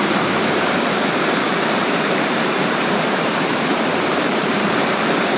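Creek water rushing steadily over rocks in small cascades.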